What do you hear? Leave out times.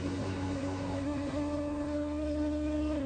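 Ford Capri V6 race car's engine heard from the cockpit at racing speed. The note climbs steadily as the car accelerates and falls back several times as the driver lifts off and changes gear for corners.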